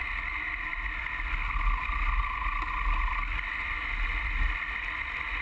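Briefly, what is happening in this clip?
Triumph Tiger Explorer's three-cylinder engine running on the move, its pitch rising and falling a few times with the throttle, over a steady low rumble of tyres on a loose gravel track and wind buffeting the microphone.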